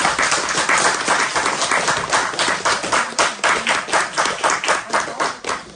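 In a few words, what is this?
applause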